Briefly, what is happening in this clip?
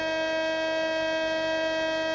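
Electric motor of a Multiplex Easy Star model plane running at steady throttle in flight: one constant whine with many overtones that holds the same pitch throughout.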